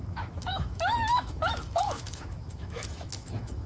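A dog whining in several short, high-pitched whimpers, bunched between about half a second and two seconds in.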